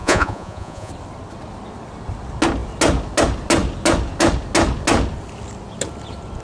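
Hammer tapping a screwdriver held in a drilled hole in the plastic bumper trim, driving a broken-off fastener end into place. Two taps, a pause, then eight even taps about three a second.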